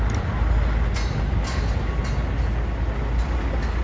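Construction-site noise: a steady low rumble with a short sharp clank every second or so, about six in all, as workers take apart metal scaffolding and rink structures.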